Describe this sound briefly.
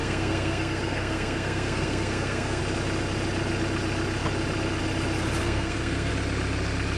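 Homemade tractor's engine running steadily while it drives the hydraulic pump of a log splitter, its note shifting a few times as the ram takes load. A few short sharp knocks stand out over it.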